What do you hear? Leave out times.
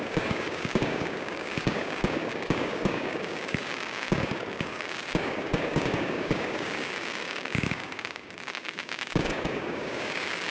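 Consumer fireworks firing in a dense barrage: a rapid run of launch thumps and aerial bursts over a continuous rushing hiss, with rising comet tails from firework cakes.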